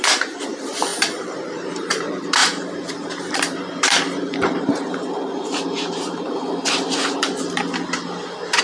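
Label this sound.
clicks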